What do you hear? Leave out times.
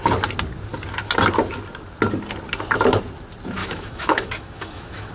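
A spoon or ladle stirring a pot of boiling peanut sauce, with irregular clinks and knocks against the pot, some ringing briefly.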